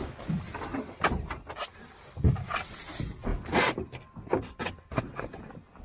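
Scattered knocks, clicks and rustles of gear being handled aboard a small boat, with a low thump at the start and a sharper knock near the middle, over a low steady rumble.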